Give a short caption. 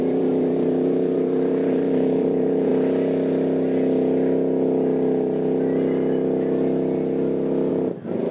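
Pickup truck engine held at high revs with its wheels spinning while the truck is bogged down in deep mud.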